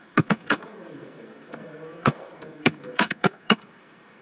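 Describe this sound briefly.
Typing on a computer keyboard: irregular single keystrokes and short quick runs of keys, with pauses between them.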